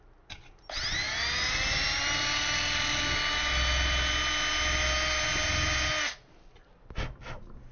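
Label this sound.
drill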